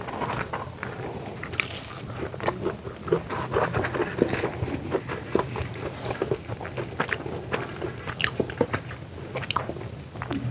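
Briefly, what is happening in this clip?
Deep-fried puris being torn apart by hand: faint, crisp crackling and tearing of the fried bread in many short clicks.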